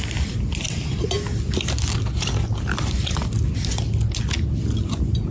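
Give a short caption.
A cat crunching dry kibble from a bowl: faint, irregular crunches and clicks of chewing.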